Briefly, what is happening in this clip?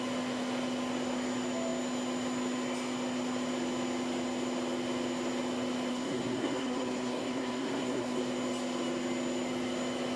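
Haas VF2 vertical machining center running a cut: a steady spindle whine over the hiss of coolant spraying inside the enclosure.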